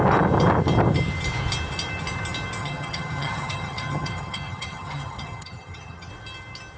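Steam locomotive pulling open passenger cars, its exhaust chuffing in a regular beat. Loud at first, it drops sharply about a second in and then fades away steadily.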